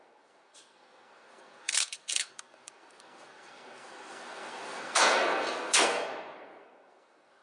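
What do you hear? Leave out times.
Dickinson 12-gauge pump-action shotgun firing low-recoil slugs in an indoor range.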